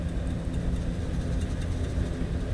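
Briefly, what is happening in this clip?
Steady low rumble of motor traffic with a low engine hum running under it, from the freeway bridge close by.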